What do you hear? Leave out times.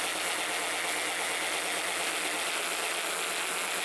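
8-inch air sander with an 80-grit disc running steadily against a plastic bumper cover, grinding the slag off the welded seams: a loud, constant hiss with a faint wavering hum as the disc bears on the plastic.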